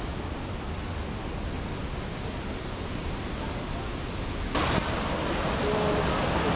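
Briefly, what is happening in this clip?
Steady rush of a torrential waterfall and its rapids.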